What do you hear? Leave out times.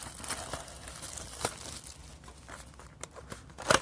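Packaging of baseball card packs being torn open and crinkled by hand: an irregular run of rustles and crackles.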